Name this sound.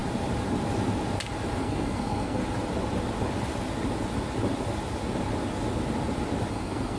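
machine hum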